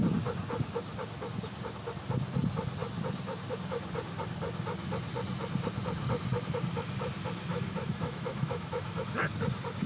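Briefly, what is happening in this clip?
Steady rhythmic panting close to the microphone.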